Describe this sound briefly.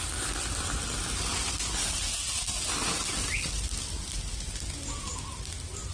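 Marinated meat sizzling in a wire grill basket over a small clay stove's fire, with sharp crackles and pops.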